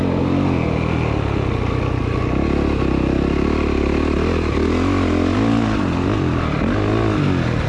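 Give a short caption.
Honda CRF450R dirt bike's single-cylinder four-stroke engine, heard close up from on the bike, revving up and easing off again and again as it is ridden.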